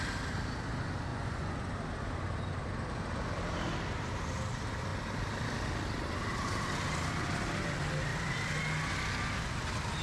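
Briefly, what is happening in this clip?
Steady street traffic noise from passing motor vehicles.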